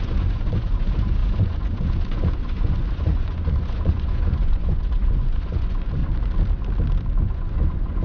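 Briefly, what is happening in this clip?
Heavy rain hitting the windshield and roof of a moving car, heard from inside the cabin as a dense crackle of drops over a steady low rumble.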